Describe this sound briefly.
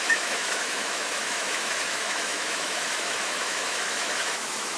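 Spring water running steadily from a spout and splashing onto stones.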